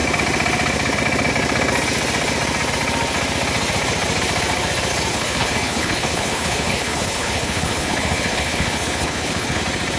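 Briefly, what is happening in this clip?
Homemade band sawmill running continuously, its drive and bandsaw blade ripping teak boards. The high hiss of the saw shifts several times as boards are cut.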